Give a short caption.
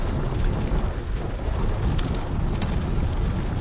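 Wind buffeting the camera microphone: a steady, loud rumbling noise throughout.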